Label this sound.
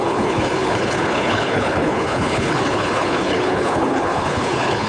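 train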